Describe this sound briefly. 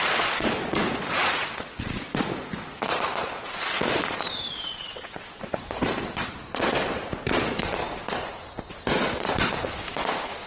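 Aerial fireworks going off in a continuous run of sharp bangs and pops, often several in quick succession.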